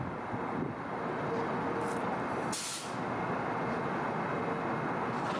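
R68 subway train standing at the platform with a steady rush of noise from its running equipment. A short hiss of air comes about two and a half seconds in, and a louder burst of air hiss near the end.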